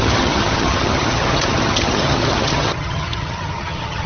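Heavy rain of big drops falling on a street, a dense steady hiss with a few sharper drop hits. About three seconds in it cuts to a quieter, duller rain hiss.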